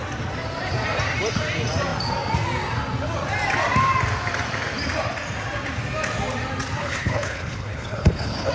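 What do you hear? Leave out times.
Basketball game sounds in a large echoing gym: a ball bouncing on the hardwood floor amid indistinct calls and chatter from players and people on the sideline, over a steady low hum of the hall.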